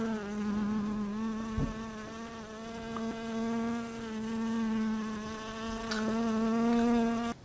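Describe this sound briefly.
A fly buzzing in flight, a steady buzz that swells and fades a little.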